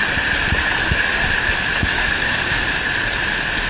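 Shallow river water rushing steadily over a rocky riffle, with a few faint low knocks in the first two seconds.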